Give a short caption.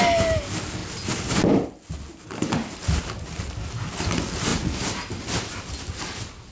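Plastic air-pillow packing crinkling and crackling as a dog bites and tugs at it in a cardboard box, with sharp pops as the air pillows burst.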